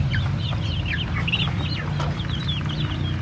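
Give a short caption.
A brood of ducklings peeping constantly, many short high chirps overlapping, over a steady low hum.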